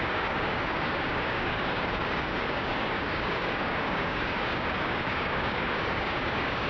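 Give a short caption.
Steady rush of wind and propeller wash on the onboard camera of an RC Maule model airplane in level flight, with a faint steady hum underneath.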